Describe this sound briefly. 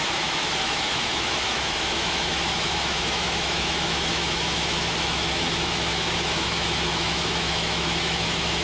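Band sawmill running while resawing a large mahogany log into thick planks: a steady loud whir of blade and motor.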